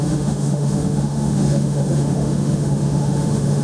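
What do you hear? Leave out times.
Boeing 787 Dreamliner's jet engines idling: a loud, steady low hum with a faint thin whine above it.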